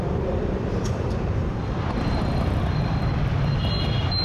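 Steady traffic noise of a busy city street, with engines and motorbikes running and a few short high beeps near the end.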